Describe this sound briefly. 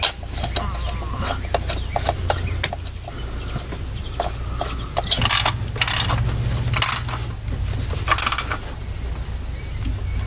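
Scattered metallic clicks, clinks and short scrapes as an engine mount and its steel bolts are worked into place by hand, over a low steady hum.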